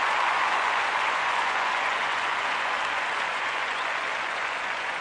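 Audience applause, an even clatter of many hands that slowly dies down.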